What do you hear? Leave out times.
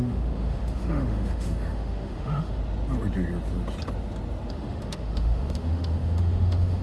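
Car engine and road noise heard from inside the cabin while driving.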